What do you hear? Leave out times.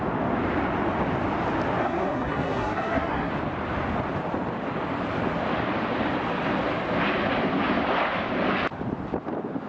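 Jet airliner passing close by.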